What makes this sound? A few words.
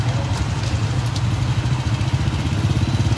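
motorcycle engine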